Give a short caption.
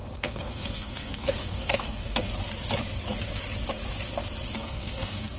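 Fried rice sizzling faintly in a wok as it is stirred and tossed with wooden spatulas.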